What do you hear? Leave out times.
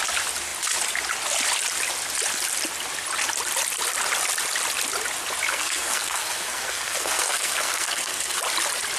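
Small shallow stream trickling over mud and stones. Many short, sharp splashes and knocks are scattered through it.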